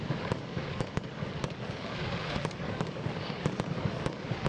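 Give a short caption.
Aerial fireworks bursting in a continuous barrage.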